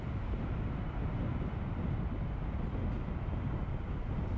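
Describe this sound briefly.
Steady road and engine noise of a car driving through a rock tunnel, heard from inside the car.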